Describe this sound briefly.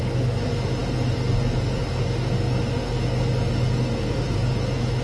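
Steady low hum from an ultrasonic probe setup driven by function generators with the probes in water.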